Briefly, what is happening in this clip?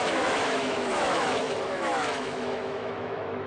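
A pack of NASCAR Camping World Truck Series trucks passing at racing speed, their V8 engines running loud.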